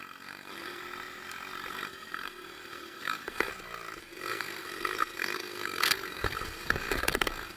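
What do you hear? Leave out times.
Dirt bike engine revving up and down while riding a rough dirt trail, with sharp knocks and rattles from the bike at several points.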